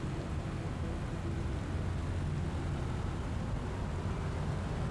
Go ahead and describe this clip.
Soundscapes > Urban
Binondo, Manila Philippines
The oldest Chinatown outside China hums with the rhythm of woks, bargaining voices, and footsteps weaving through tight alleys. Filipino and Chinese cultures blend in a sensory symphony of food and trade. Specific sounds you can hear: people chatter, bargaining voices, and vehicle sounds, and more.
Binondo, Field-Recording, Filipino-Chinese, Jeepneys, Manila, Market, People, Street, Urban, Vehicles